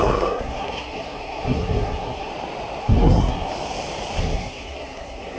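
Wind gusting on the camera microphone: a steady rushing hiss with about four low buffeting rumbles, the strongest near the middle.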